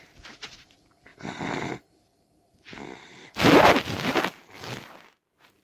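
A child imitating snoring for a stuffed animal: about four rough, breathy snores roughly a second apart, the loudest near the middle.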